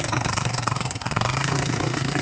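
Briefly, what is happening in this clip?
Yamaha Raptor sport ATV's single-cylinder engine revving up and down as it is ridden through snow, with repeated surges of acceleration.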